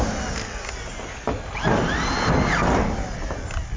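Corded screw guns driving roofing screws into corrugated steel roof panels. The motors whine in several short bursts, rising and falling in pitch.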